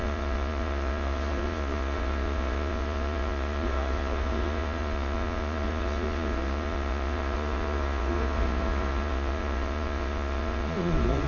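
Steady electrical mains hum and buzz from the sound system's microphone and loudspeaker chain, a stack of unchanging tones, with faint voices beneath it.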